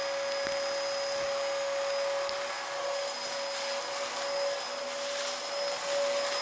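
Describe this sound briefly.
Bissell vacuum cleaner running over a rug, its motor a steady whine over rushing air, the level swelling and easing slightly as it is pushed back and forth. A few sharp clicks come as bits of debris are sucked up.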